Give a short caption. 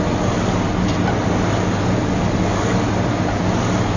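Steady low electric machine hum, with a few faint light clicks as the drilling machine's table slides sideways on its bearings.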